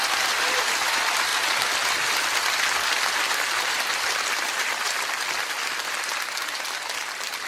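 Audience applauding steadily, slowly dying down toward the end.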